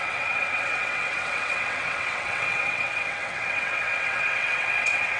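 H0-scale model freight train running on the layout: a steady high-pitched whine from the locomotive's motor and gearing over the running noise of the wheels on the track. A single sharp click about five seconds in.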